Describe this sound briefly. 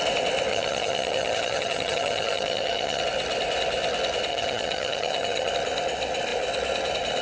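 Model Dolbeer steam donkey running steadily as its winch hauls a log in on the cable: a fast, even mechanical clatter that holds the same pace throughout.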